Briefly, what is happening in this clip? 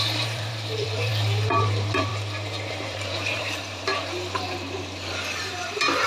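Beef chunks frying in oil in a nonstick pan while a plastic slotted spatula stirs and scrapes through them, with a soft sizzle throughout.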